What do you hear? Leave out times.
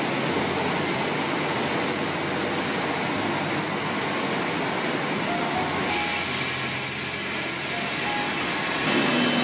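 Industrial thermal laminating machine running, its rollers feeding laminating film.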